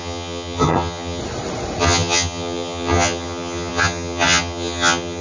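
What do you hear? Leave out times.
A utensil stirring shrimp in a skillet, with about a dozen sharp, irregular knocks and scrapes against the pan. Under them runs a steady sizzle of shrimp simmering in white wine and lemon juice.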